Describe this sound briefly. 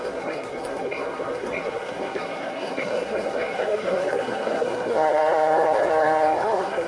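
The on-board sound system of an MTH O gauge Alco RS-3 model diesel sounds its horn, a chord of several notes, in the long-long-short-long grade-crossing pattern. Under it, the train runs steadily along the track.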